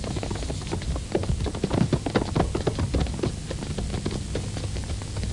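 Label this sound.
footsteps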